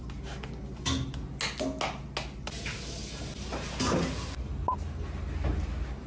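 Soft crackles and rustles of thin plastic sheets and light knocks from a wooden tortilla press as raw tortilla dough is pressed and peeled off the plastic. A single sharp pop about four and a half seconds in.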